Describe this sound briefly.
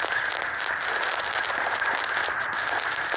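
Close-up eating sounds.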